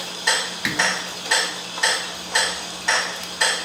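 Metronome ticking at an even pace, about two clicks a second, over a faint steady hum.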